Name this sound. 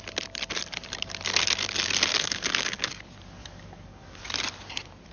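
plastic packaging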